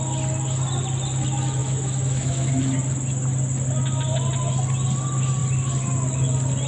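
Insects calling in a steady, unbroken high-pitched drone, with a steady low hum underneath.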